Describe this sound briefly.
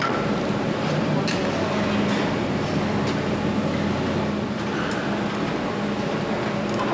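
Motorcycle assembly-line machinery running with a steady hum, with occasional sharp metallic clicks and knocks from tools and parts being fitted.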